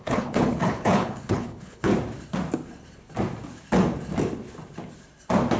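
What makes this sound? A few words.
rolling pin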